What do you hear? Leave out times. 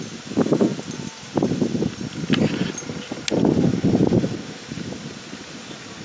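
Wind gusting and buffeting across the microphone in irregular surges.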